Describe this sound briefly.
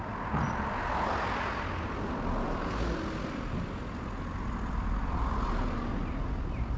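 Road traffic: several cars passing one after another, each a rising and fading rush of engine and tyre noise over a steady low rumble.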